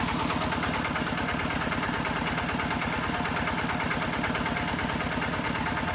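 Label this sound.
engine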